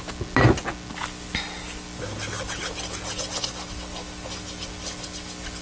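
Hands handling and rubbing paper pieces onto a paper box on a craft table, with one sharp knock about half a second in.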